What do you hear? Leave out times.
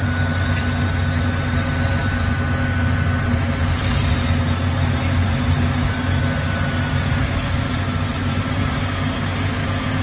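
Caterpillar hydraulic excavator's diesel engine running steadily while it digs.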